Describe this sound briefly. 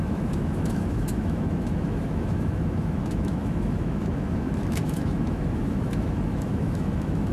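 Steady low rumble of an Airbus A380's engines and rushing air, heard inside the passenger cabin during the climb after takeoff, with a faint steady whine above it.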